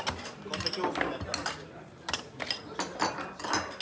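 Metal tongs clinking against a perforated metal steamer tray and ceramic bowls as steamed dumplings are lifted and served out: a quick, irregular series of sharp clinks, with voices murmuring behind.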